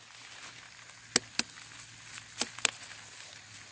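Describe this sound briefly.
Hands handling a watermelon and tugging at its vines on plastic mulch: a few short, sharp clicks and snaps, several in quick pairs, over a faint low hum.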